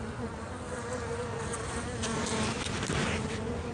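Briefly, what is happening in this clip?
Honey bees buzzing steadily around an opened hive, with a few short sharp knocks scattered through as the wooden frames are handled.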